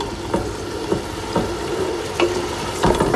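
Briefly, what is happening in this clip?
Ginger-garlic paste frying with browned onions in oil in a stainless steel pot: a steady sizzle.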